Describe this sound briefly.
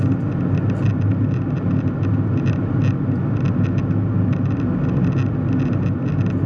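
Steady drone of an airliner cabin in cruise flight: jet engine and airflow noise heard from a window seat, low and constant.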